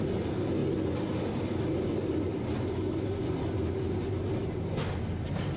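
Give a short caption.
Rail bike rolling along the track with a steady rumble of steel wheels on the rails, and a few sharp clicks over the rail joints.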